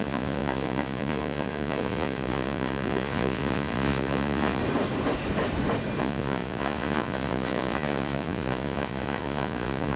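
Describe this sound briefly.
Freight train cars rolling past slowly: a steady rumble of steel wheels on rail with dense clicking as the wheels cross rail joints.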